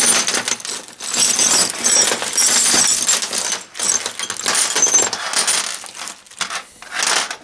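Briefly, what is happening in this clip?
A bag of steel bolts tipped out onto a steel workbench: a long run of clattering and jingling as the bolts slide and tumble onto the metal top, with the plastic bag rustling.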